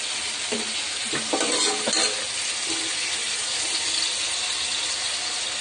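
Sliced onions sizzling in hot oil in a kadai as they are sautéed toward golden brown, stirred with a spatula that scrapes and clatters against the pan, loudest about one and a half seconds in.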